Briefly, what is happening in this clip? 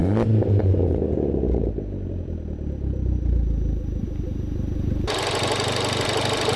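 Remapped turbocharged four-cylinder engine of an Alfa Romeo MiTo revved at standstill in repeated blips, each rising and falling, with a short stretch of idle between them. It is heard first from the cabin.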